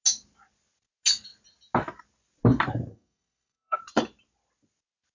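A series of short metallic clicks and knocks, about five in all, as a telescoping magnet pickup tool touches and snaps against the bores of cast motorcycle cylinder barrels and the barrels are handled on the bench. The loudest, a heavier knock, comes near two and a half seconds in. The magnet is being used to check for a steel sleeve inside the bore.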